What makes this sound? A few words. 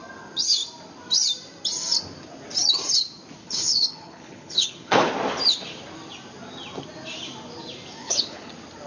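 bird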